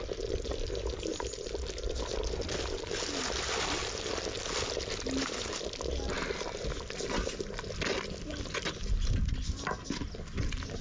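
Water pouring and sloshing as banana leaves are washed by hand, with scattered short clatters and knocks.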